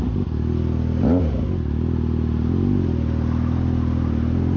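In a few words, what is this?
motorcycle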